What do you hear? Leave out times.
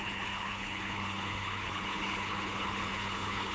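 Truck engine running as a tractor-trailer with a loaded flatbed moves slowly past. It is a steady low drone that grows gradually louder as the truck comes closer.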